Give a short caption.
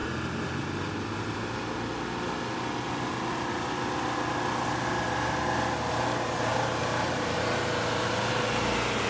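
Truck and pickup engines working up a steep climb. A loaded pickup drives past close by.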